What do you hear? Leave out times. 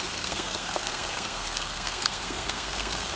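Steady rain falling as a dense, even hiss, with scattered sharper drop ticks.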